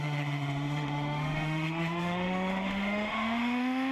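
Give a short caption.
Suzuki GSX-R1000 K7's inline-four engine heard from onboard at racing speed, its pitch swelling and sinking in long sweeps with brief quick steps, over steady wind rush.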